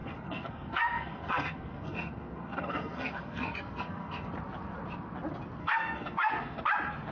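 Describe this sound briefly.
A husky barking in short, high yips in clusters.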